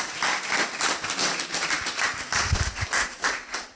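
A string of irregular sharp clicks and knocks, several a second, with a few dull thumps near the end.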